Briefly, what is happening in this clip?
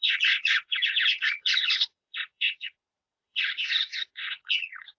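Western purple martins singing: a rapid, chattering run of chirps and gurgling notes, broken by a few short pauses.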